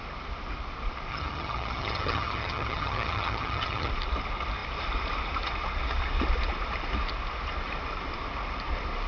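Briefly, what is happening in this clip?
River water rushing over shallow riffles around a moving canoe, a steady wash of sound with a low rumble underneath. A few light knocks stand out here and there.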